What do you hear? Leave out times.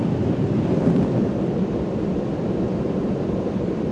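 Automatic car wash running, heard from inside the car's cabin as a loud, steady rumbling roar.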